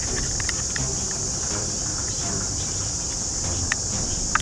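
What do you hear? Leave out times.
Small clicks and scrapes of hands handling a die-cast toy police SUV and working its doors, over a steady high chirring of insects.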